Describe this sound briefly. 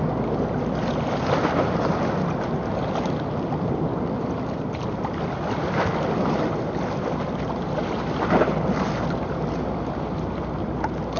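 Low steady drone of a passing container ship's engine, with water washing and gusts of wind on the microphone swelling now and then.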